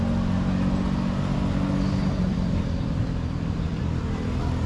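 Street traffic: a nearby motor vehicle's engine running with a steady low hum that drops a little in pitch a bit after two seconds in.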